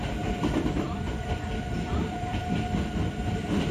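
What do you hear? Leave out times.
Hakone Tozan Railway Moha 1 electric railcar running, heard on board.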